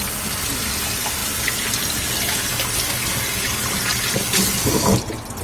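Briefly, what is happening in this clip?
Kitchen faucet running steadily into a stainless steel sink while soapy hands are rubbed and rinsed under the stream.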